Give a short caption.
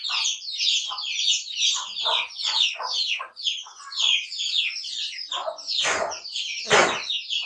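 Small birds chirping constantly in a dense, overlapping chatter, with several brief thumps or knocks in between.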